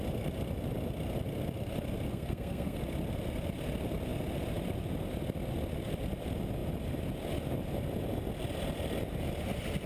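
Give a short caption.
Go-kart engine running hard at racing speed, heard from a camera mounted on the kart, a dense steady noise with no pauses.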